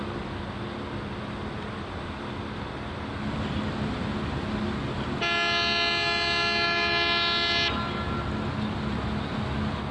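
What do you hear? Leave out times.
Small Tohatsu outboard motor running steadily.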